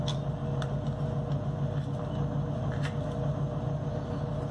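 A steady low mechanical hum with a faint higher tone, with a few light clicks of a metal knife and cake server against an aluminium baking pan as a slice of bread is lifted out.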